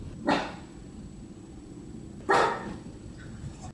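Small Lhasa Apso–Shih Tzu–poodle mix dog barking twice, about two seconds apart; the second bark is louder.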